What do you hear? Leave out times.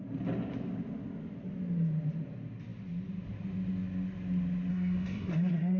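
Lamborghini Aventador S's V12 engine running at low speed inside a concrete underground car park.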